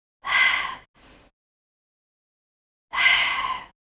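A woman breathing out audibly twice, about two and a half seconds apart, with a faint short breath in after the first. It is controlled Pilates breathing paced to slow leg circles.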